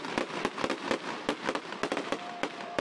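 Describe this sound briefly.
Fireworks going off.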